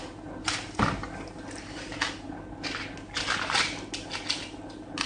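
Silicone spatula spreading cake batter across parchment paper in a baking tray: a few soft scraping strokes with papery rustles, and a dull knock about half a second in, over a faint steady hum.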